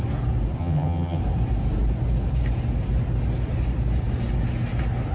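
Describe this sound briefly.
Taiwan High Speed Rail train running.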